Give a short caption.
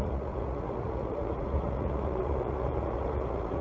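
Wind rushing over the microphone with the rumble and hum of bicycle tyres rolling on asphalt, growing gradually louder as the ride goes on.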